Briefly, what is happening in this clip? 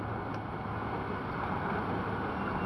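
Heavy vehicle engines running steadily: an even, unbroken engine and road noise with no distinct events.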